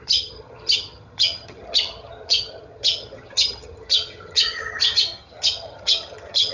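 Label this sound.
shrike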